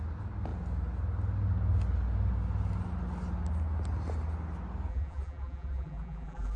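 A loud, deep low rumble whose pitch shifts in steps about once a second, with a few faint light clicks over it.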